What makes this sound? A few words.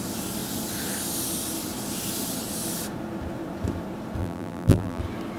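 finger taps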